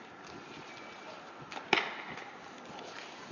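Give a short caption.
Street clash with tear gas.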